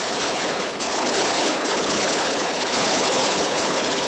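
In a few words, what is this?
gunfire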